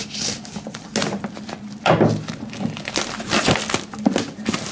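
Plastic shrink-wrap film crinkling and tearing in irregular crackles as it is slit along its sealed seam with a serrated knife and pulled off a cardboard box.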